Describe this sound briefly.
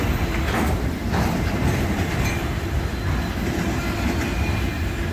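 Autorack freight cars of a Norfolk Southern mixed freight rolling past: a steady, loud rumble of steel wheels on rail.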